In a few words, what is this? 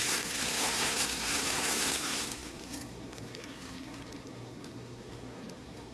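plastic bag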